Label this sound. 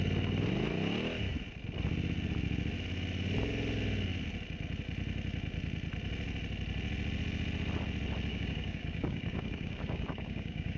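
motorcycle engine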